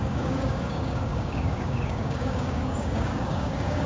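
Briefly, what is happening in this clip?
Honeybees buzzing at a hive entrance as foragers fly in and out, a steady hum.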